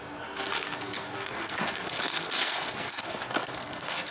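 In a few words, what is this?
plastic bag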